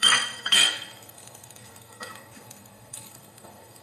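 Two sharp clinks of kitchenware, about half a second apart, ringing briefly, then only a few faint ticks.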